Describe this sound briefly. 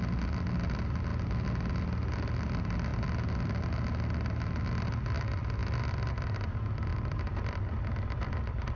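Vehicle engine running steadily at road speed, with constant wind and tyre noise on an onboard camera.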